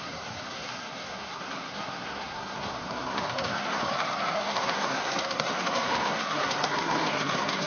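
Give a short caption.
A 7¼-inch-gauge live-steam model of a Queensland Rail BB18¼ locomotive hauling passenger riding cars runs past.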